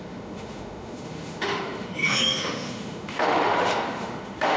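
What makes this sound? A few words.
welder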